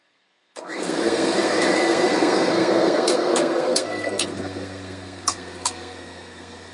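Kirby Ultimate G Diamond Edition upright vacuum cleaner switched on about half a second in, its motor running with a steady low hum. A few sharp ticks come through in the middle, and the noise eases off toward the end.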